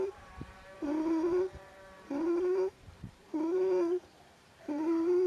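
Domestic pigeon (rock dove) cooing: five short, even coos about 1.3 seconds apart, each held on one low pitch.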